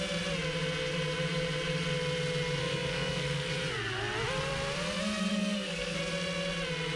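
Quadcopter's electric motors and propellers running steadily in flight, heard from the GoPro mounted on the craft. About four seconds in, the pitch dips and then climbs back as the motors change speed.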